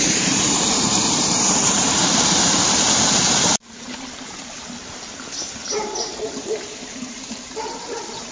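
Small waterfall in a ravine stream, a loud steady rush of falling water. About three and a half seconds in it cuts off abruptly to the much quieter trickle of the stream.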